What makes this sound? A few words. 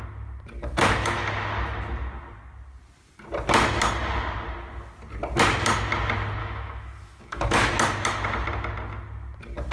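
film soundtrack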